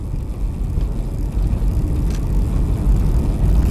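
Wind rushing past a fast-moving bicycle: a steady, loud, low rumbling rush that grows louder and cuts off suddenly at the end.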